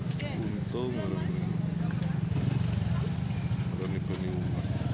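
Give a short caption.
A vehicle engine, most likely a motorcycle's, running steadily at idle close by, with people talking in the background.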